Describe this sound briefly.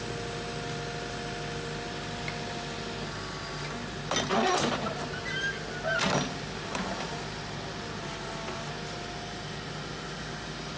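Diesel engine of a Case backhoe loader running steadily while its rear bucket digs.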